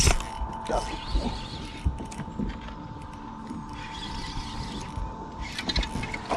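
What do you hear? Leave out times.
A hooked largemouth-type bass being reeled to the boat on spinning tackle, splashing at the surface.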